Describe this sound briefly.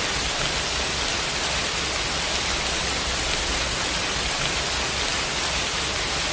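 Steady heavy rain.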